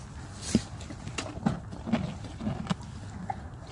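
A horse nuzzling right at the phone: a string of soft bumps and rubs from its head against the phone, starting about a second in and stopping near three seconds.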